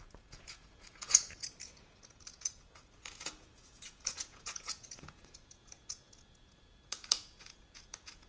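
Hobby knife blade cutting down into a foam wing: irregular short scratchy clicks and crunches as the blade is worked through the foam, with two sharper snaps about a second in and about six and a half seconds in.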